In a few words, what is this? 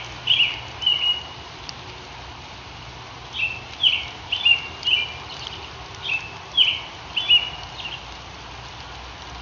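songbird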